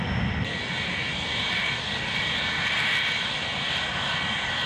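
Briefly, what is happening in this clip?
English Electric Lightning F6's twin Rolls-Royce Avon turbojets running as the jet taxies: a steady high whine over a low rumble.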